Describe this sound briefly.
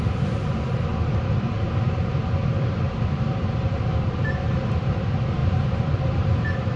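Mitsubishi traction elevator car travelling upward, with a steady low ride hum and rumble throughout.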